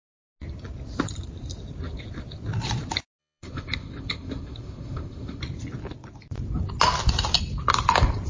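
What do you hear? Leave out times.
Close-miked biting and chewing of crunchy food: rapid sharp crunches in bursts.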